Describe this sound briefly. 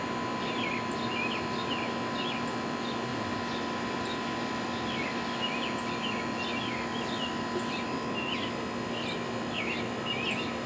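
Small birds chirping over and over in short notes, over a steady background hum.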